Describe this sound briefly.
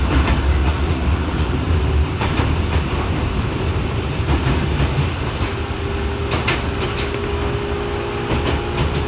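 Inside a JR 205-series electric commuter train running along the line: a steady rumble of wheels and motors with frequent clicks over the rail joints.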